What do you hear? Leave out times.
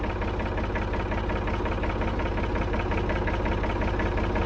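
1965 Ford 3000's three-cylinder diesel engine running steadily, just revived after sitting unused for over ten years, growing gradually louder while the rear power take-off is engaged.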